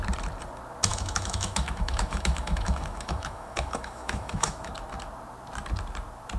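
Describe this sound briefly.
Typing on a computer keyboard: runs of quick key clicks with brief pauses between them.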